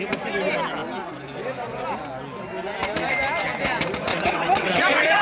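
Crowd of spectators chattering and calling out, many voices overlapping, with a loud shout near the end.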